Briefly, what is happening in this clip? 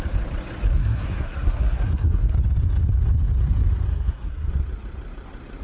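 A Land Rover Discovery 2's 2.5-litre inline five-cylinder, 10-valve turbodiesel (Td5) running, its level swelling and falling back several times.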